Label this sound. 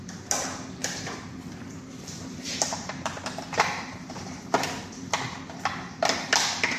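jar handling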